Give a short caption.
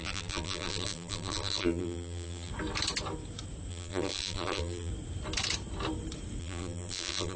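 Irregular metallic clicks and clinks of a hand tool working the bottom fitting of a transformer's silica gel breather.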